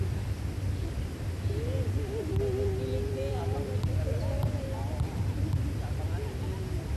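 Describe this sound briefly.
A volleyball being struck by players' hands and forearms.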